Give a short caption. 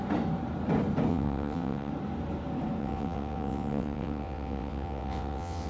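Running noise inside a JR East HB-E300 series hybrid railcar.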